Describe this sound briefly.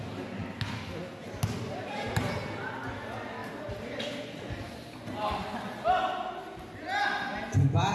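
A basketball bouncing on the court during play.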